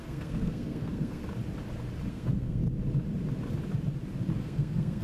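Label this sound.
thunder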